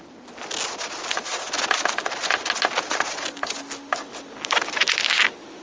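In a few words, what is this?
paper towel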